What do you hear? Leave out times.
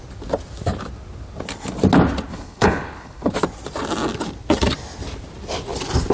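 Hard plastic interior trim panel being pried loose with a plastic trim tool: irregular clicks, knocks and scraping of plastic on plastic as the panel's clips are worked free.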